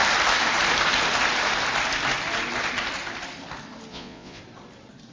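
Audience applauding in a hall, loud at first, then dying away over about five seconds.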